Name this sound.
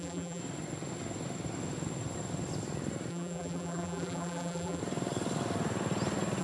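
engine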